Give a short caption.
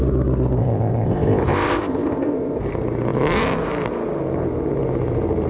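A 2020 Shelby GT500's supercharged V8 running hard with its rear tyres spinning and smoking in a burnout.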